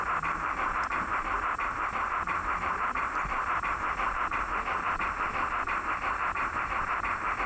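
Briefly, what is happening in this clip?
H0-scale model of the class 52 steam locomotive 52 8177-9 running steadily: a fast, even hissing chuff that holds a constant pace.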